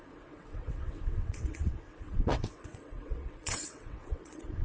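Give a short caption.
Kitchen knife and fingers prising open a boiled mango stone's fibrous husk: irregular scraping and handling noises.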